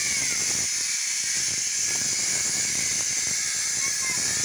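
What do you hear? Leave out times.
Angle grinder cutting into a masonry wall: a loud, steady, high-pitched grinding hiss that keeps on without a break.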